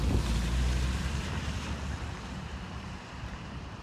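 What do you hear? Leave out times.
A car drives past close by.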